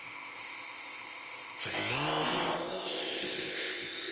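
DJI Mavic Pro quadcopter's four brushless motors and propellers spinning at idle with a steady whine, then revving up sharply with a rising pitch about two seconds in as the drone lifts off, and holding a louder steady pitch as it climbs.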